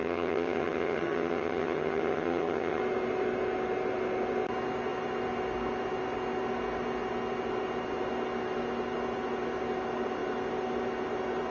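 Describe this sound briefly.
A steady hum with an even hiss beneath it, holding one level throughout.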